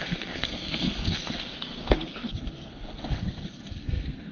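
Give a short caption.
Gusty wind buffeting the camera microphone, an uneven low rumble.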